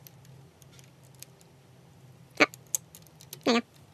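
Clear plastic pieces of a 3D crystal puzzle clicking as they are pressed and fitted together. There are about five short, separate clicks, the loudest about halfway through, and one near the end has a brief squeak.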